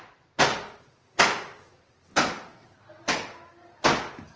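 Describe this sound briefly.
A dusting cloth flicked hard against cupboard doors.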